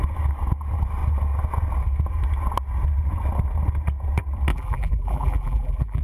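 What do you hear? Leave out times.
Mountain bike riding fast over a rough dirt trail, heard from a handlebar-mounted camera: a steady low wind rumble on the microphone with frequent rattles and knocks from the bike jolting over bumps.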